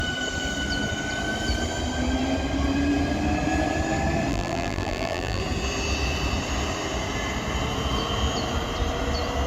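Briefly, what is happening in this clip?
A Class 465 Networker electric multiple unit accelerating away, its traction motors whining in several tones that climb steadily in pitch as it gathers speed.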